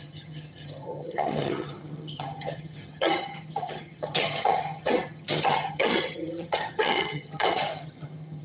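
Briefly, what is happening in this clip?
Kitchen knife chopping green bell pepper on a wooden chopping board: repeated irregular knocks of the blade on the board. A low steady hum runs underneath.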